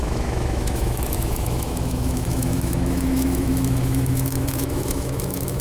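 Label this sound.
arc welder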